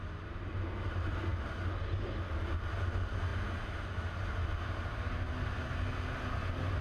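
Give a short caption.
Ski-Doo snowmobile running steadily at speed across snow.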